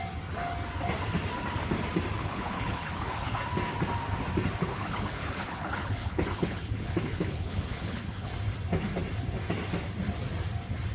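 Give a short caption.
Long freight train of container wagons rolling past: a steady low rumble with the wheels clicking over the rail joints.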